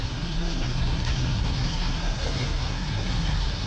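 Steady low rumble of an idling engine, with a faint click about a second in.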